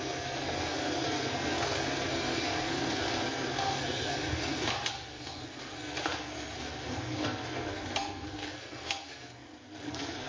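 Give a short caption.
Countertop blender running, blending the porra ingredients.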